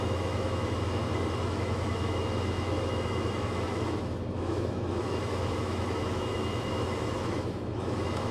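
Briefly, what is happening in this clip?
Steady machine hum and whir with faint high whistling tones, broken by a few sharp metal clicks of a hand tool on copper tubing.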